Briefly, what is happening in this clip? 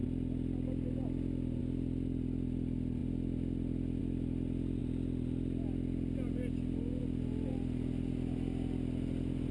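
A sportbike engine idling steadily close by, with faint voices at times.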